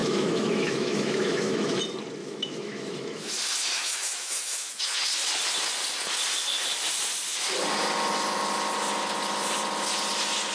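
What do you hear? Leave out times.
Solvent parts washer in use: a brush scrubbing grime off a motorcycle brake master cylinder and lever, with many small clicks and scrapes of parts and brush against the plastic tub, and solvent running from the washer nozzle.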